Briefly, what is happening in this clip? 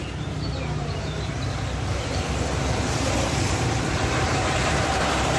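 Bajaj Pulsar 150's single-cylinder engine idling steadily, growing gradually louder.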